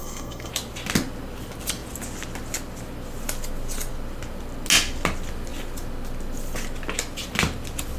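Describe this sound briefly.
Trading cards being handled and sorted through by hand: faint rustling with scattered sharp clicks and taps.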